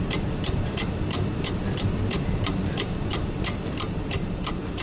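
Clock-like ticking, sharp and even, about three ticks a second, over a faint low hum.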